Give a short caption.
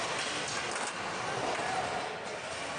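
People talking in a noisy arena over the clatter of small combat robots driving and knocking into each other on the floor.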